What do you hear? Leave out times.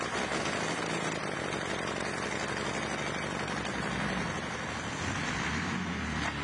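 Supercharged Rolls-Royce Merlin V12 aircraft engine catching and running loud.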